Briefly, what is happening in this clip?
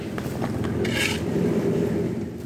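An engine running steadily.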